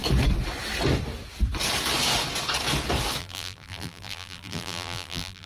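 Someone rummaging for parts: a few knocks and clicks in the first two seconds, a stretch of rustling, then smaller clicks dying away.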